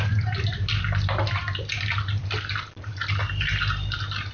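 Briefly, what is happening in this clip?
Hands mixing bone-in chicken pieces in a yogurt marinade: irregular wet squelches and small clicks, over a low steady hum.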